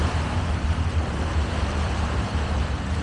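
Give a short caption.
Steady outdoor background noise: a strong, constant low rumble under an even hiss, with no single event standing out.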